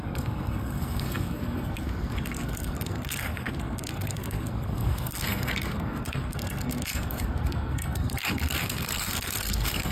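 Packaging being torn and crinkled off a new spool of Mono Gold kite string, in scattered crackling rustles and small clicks that come in bunches.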